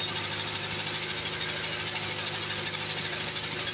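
A large engine running steadily at constant speed, a loud even hum with no change in pitch.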